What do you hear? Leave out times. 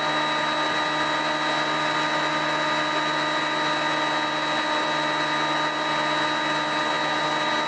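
Benchtop electric thickness planer running while long wooden boards are fed through it: a loud, steady motor whine over the hiss of the knives cutting.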